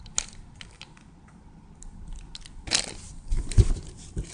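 Plastic wrapping crinkling and hands handling a foam squishy toy close to the microphone, with scattered crackles and a louder crinkle about three seconds in. Soft handling knocks follow shortly after.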